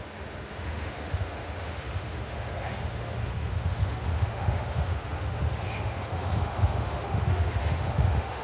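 An insect calling in a steady, rapid train of evenly spaced high-pitched pulses, with short bird chirps from about halfway through. Under it is a low rumbling noise that grows louder about halfway through.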